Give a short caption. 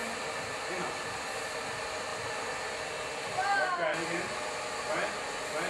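Hand-held hair dryer blowing steadily.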